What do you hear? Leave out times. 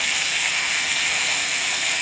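Band sawmill cutting lengthwise through a mango-wood log.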